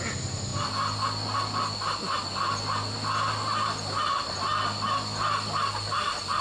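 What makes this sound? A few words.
duck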